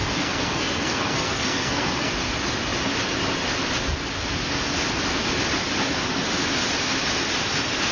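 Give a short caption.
Mixed freight train rolling slowly past, its wagons' wheels clicking over the rail joints, over a steady low hum.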